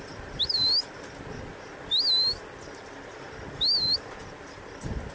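Budgie chirping: three short, high peeps about a second and a half apart, each a quick up-and-down squeak in pitch.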